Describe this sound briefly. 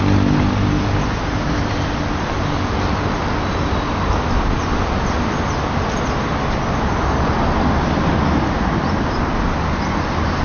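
Traffic from a nearby city street.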